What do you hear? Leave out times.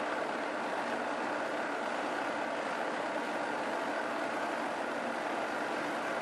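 Huron SXB 733 CNC universal milling machine running steadily with nothing being cut: an even mechanical whir with a steady hum and a higher whine held over it.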